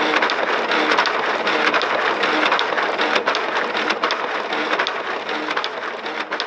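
Desktop printer running as it prints pages: a dense stream of rapid clicking and rattling, with a low motor hum that comes and goes in short pulses. It starts suddenly just after the beginning.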